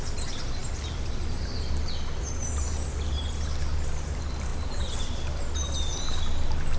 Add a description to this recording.
the river is small here, a car is passing nearby. SD-702, Me-64, NOS.